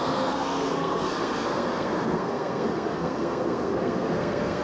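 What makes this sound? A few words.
diesel train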